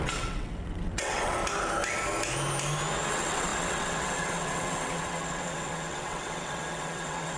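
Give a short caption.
Tilt-head stand mixer: a few knocks and clicks as the head is lowered onto the glass bowl.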